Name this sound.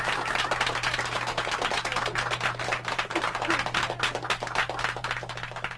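applause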